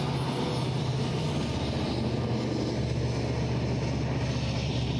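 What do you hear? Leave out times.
Diesel locomotive engine running as it approaches and passes close by on a concrete bridge.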